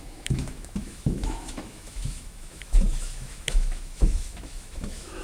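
Footsteps and knocks from a handheld camera being carried through a room: irregular soft thumps and clicks, the loudest about three and four seconds in.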